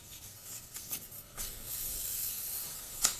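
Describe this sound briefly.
Magazine pages being turned and handled: paper rustling and sliding, with a few short, crisp snaps as pages flip over.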